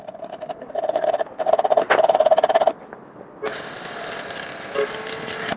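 Handmade analog voice recorder running: a faint scratchy rattle that grows louder over about three seconds, then a steady hiss for about two seconds.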